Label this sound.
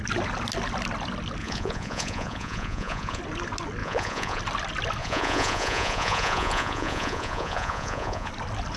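sea waves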